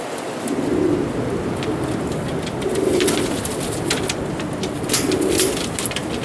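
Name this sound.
pigeon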